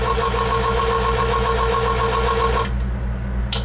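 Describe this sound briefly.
Xiegu XPA125B antenna tuner running a manual tune cycle.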